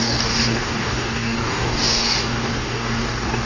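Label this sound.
background hum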